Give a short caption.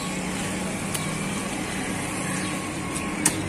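Silicone spatula stirring a thick onion-tomato and egg masala in a nonstick frying pan.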